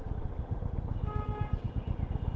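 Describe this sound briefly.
Royal Enfield Meteor 350's single-cylinder engine running at riding speed, a steady low thumping.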